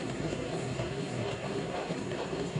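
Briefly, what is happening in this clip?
Electric hand mixer running steadily, its twin beaters whipping fresh cream in a glass bowl.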